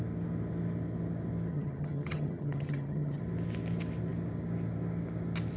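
A steady low hum, with a few sharp paper clicks and crinkles as the stiff pages of a stamp album are handled; a page is turned near the end.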